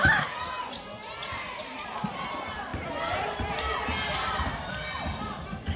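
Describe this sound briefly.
A basketball being dribbled and bouncing on a hardwood gym floor, with repeated sharp thumps throughout. Voices of players and spectators call out and chatter, all echoing in a large gym.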